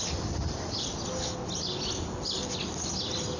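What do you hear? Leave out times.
Two Briards play-fighting on grass, with birds chirping throughout.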